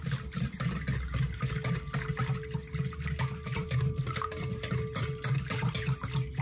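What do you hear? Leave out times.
Kitchen mixing sounds: irregular clinks and scrapes in a bowl.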